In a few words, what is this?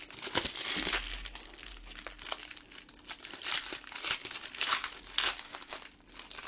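card pack wrapper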